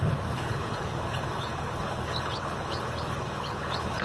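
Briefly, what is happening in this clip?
Baby chicks peeping.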